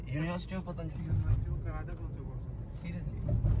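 Car driving on a highway, heard from inside the cabin: a steady low road-and-engine rumble that swells briefly about one and a half seconds in and again near the end, with voices talking over it.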